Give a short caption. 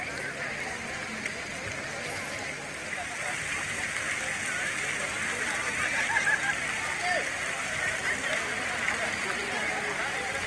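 Many people chattering at once over the steady hiss and splash of fountain water.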